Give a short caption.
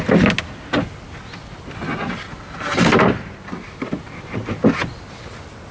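Wooden board being fitted into a car's carpeted boot: a few knocks.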